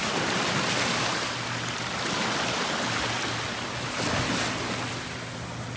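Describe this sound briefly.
Small sea waves breaking and washing up a sandy beach.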